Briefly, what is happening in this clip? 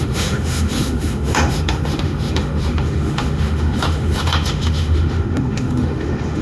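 Kitchen knife sawing back and forth through a crusty banana bread loaf topped with pecans, a scratchy rasp in runs of quick strokes. A few single sharp clicks are heard among them.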